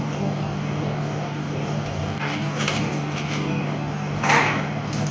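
Knife and fork scraping and cutting against a cast-iron sizzle plate, with a short faint scrape near the middle and a louder scrape about three-quarters of the way through, over a steady low hum.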